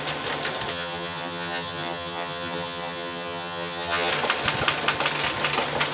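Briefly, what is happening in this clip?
Metal cutlery clinking and tapping against a steel bowl and a drinking glass as whipped coffee is spooned onto milk and stirred.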